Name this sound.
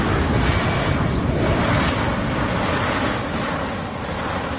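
jet airliner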